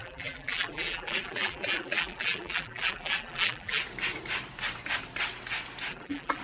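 Plastic trigger spray bottle squeezed again and again, spritzing water onto curly hair: a quick run of short hissing sprays, about three a second, stopping shortly before the end.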